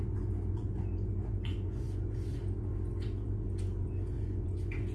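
Small wet clicks and squishes of eating and of food being picked apart by hand, a few of them scattered through, over a steady low hum.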